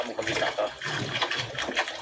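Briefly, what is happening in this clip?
Sea water lapping and splashing against the hull of a small outrigger boat, an irregular run of small splashes.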